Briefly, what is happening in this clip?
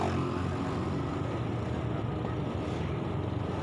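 Steady motorbike engine hum and road and wind noise from riding along a village street.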